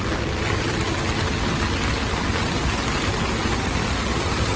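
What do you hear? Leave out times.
Steady rain falling on wet pavement: an even hiss of water with a low rumble beneath it.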